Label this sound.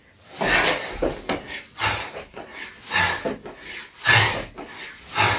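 breathing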